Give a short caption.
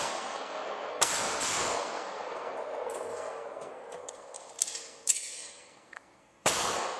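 Repeated handgun shots in an indoor shooting range, strongly echoing.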